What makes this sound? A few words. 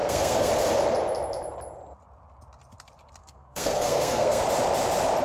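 gunfire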